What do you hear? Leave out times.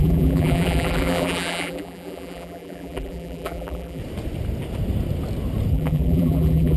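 Wind rushing over a helmet camera's microphone and a downhill mountain bike's tyres rolling over dirt and loose gravel at speed.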